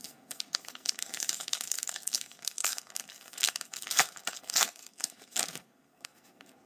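A trading-card pack wrapper crinkling and tearing as a pack of 2012 Topps Magic football cards is opened by hand, a dense crackle of small sharp snaps lasting about six seconds.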